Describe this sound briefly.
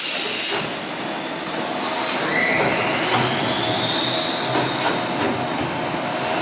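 Zuse Hüller Hille NBH horizontal machining centre running with a steady mechanical hiss.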